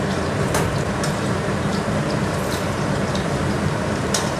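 Fish cakes frying in shallow oil in a stainless steel wok, a steady sizzle, with a few light clicks of a metal spatula against the wok.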